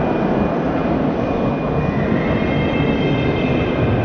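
Steady, even background din of a large stone-walled indoor hall, with no single distinct event. Faint thin high tones join it about halfway through.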